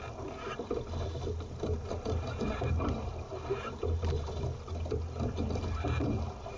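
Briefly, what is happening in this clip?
Rowing scull under oars.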